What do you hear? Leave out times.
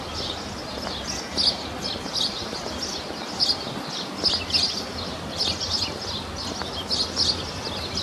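Many small birds chirping continuously in quick, high notes over a steady low background hum.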